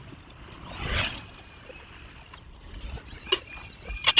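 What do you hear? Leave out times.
Fast-forwarded street sound: short whooshes of passing vehicles.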